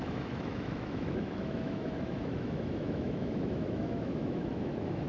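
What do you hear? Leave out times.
Paramotor engine and propeller running steadily under a haze of wind noise.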